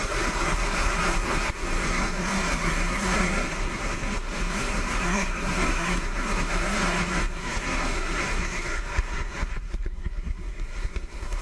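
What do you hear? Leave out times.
Rotax Max Junior 125cc two-stroke kart engine at racing speed.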